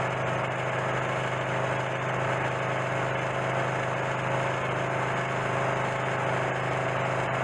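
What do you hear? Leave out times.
A 1928 Norton motorcycle's J.A.P. engine runs steadily at road speed.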